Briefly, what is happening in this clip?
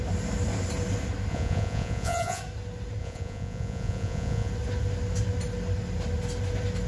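ET22 electric locomotive running under way, heard from inside the cab.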